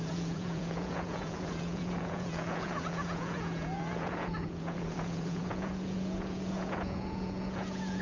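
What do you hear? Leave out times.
Towing motorboat's engine running in a steady drone.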